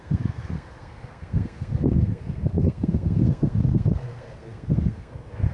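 Wind buffeting the microphone in irregular gusts, a low uneven rumble.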